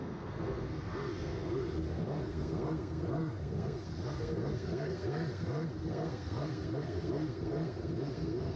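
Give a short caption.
Jet ski engine running at speed, its pitch wavering up and down constantly over a steady rushing noise.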